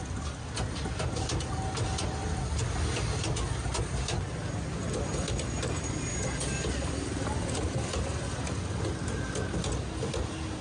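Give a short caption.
Steady street traffic rumble with engines running, with frequent short scraping clicks of a hand peeler stripping skins off potatoes.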